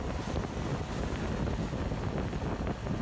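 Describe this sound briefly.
Steady low rumble of vehicles on the move, with wind buffeting the microphone.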